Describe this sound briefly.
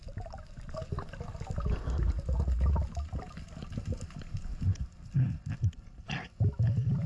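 Scuba diver breathing through a regulator underwater.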